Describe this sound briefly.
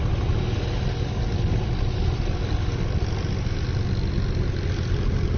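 Sonalika DI-47 RX Sikandar tractor's diesel engine running steadily under load while driving a 6-foot rotavator through a wet paddy field, heard as a steady drone. Its note is slightly different from the smoother-sounding standard DI-47 RX.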